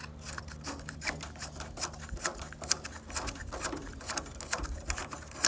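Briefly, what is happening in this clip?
Quick, irregular small clicks and rattles of a wingtip navigation light socket and its wire being handled and pulled out of an aluminium wingtip, over a steady low hum.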